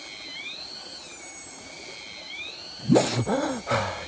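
A man comes up out of the water about three seconds in and lets out several short, loud wordless cries and gasps over the steady wash of the stream. A high tone rises and falls about every two seconds throughout.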